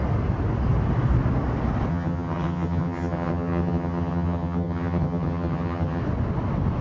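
Distant double-headed GWR steam locomotives, King class 6024 and Castle class 5029, working their train toward the bridge: a steady low noise, mixed with wind buffeting the microphone.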